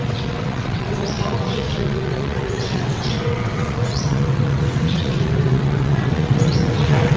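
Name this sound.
bird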